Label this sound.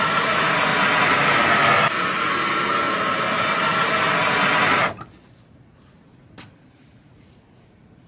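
gas torch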